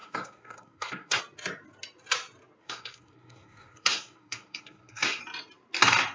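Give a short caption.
Scissors cutting through a hard plastic blister pack: a string of irregular sharp snips and plastic crackles.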